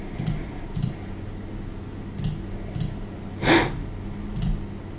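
About five faint computer mouse clicks, spaced irregularly, as shapes are picked one after another with the eyedropper. A short breath comes a little past the middle and is the loudest sound.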